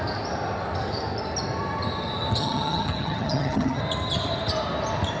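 Basketball game in a gym: the ball bouncing on the hardwood floor with scattered knocks, the loudest about three and a half seconds in, over echoing hall noise with short high sneaker squeaks and faint voices.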